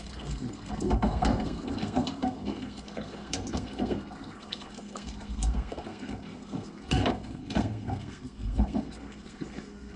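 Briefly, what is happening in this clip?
Backed-up water from a grease-clogged kitchen sink drain splashing and trickling out of the opened drain pipe into a plastic bucket, with scattered knocks of parts being handled.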